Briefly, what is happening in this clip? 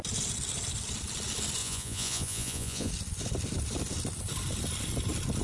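Benchtop wood lathe running with a turning tool cutting the spinning wooden vase: a steady hissing scrape of the cut over the low rumble of the lathe's motor.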